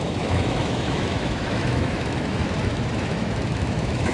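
Steady rush of small waves breaking on a sandy beach, with a low rumble underneath.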